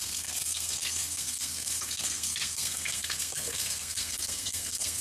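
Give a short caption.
Kitchen food-preparation sounds: a steady hiss with many small clicks and taps, in a few edited stretches.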